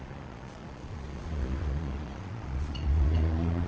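Street traffic noise, with a motor vehicle's engine rumble growing louder from about halfway through and peaking near the end as it passes close by.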